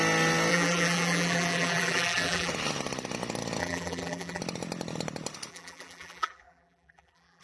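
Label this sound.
brush cutter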